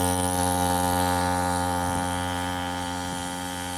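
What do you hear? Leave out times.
A 49cc two-stroke mini dirt bike engine running and revving.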